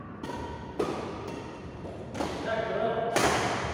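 Badminton rackets striking a shuttlecock in a rally: about five sharp hits at uneven spacing, each ringing briefly in the hall's echo.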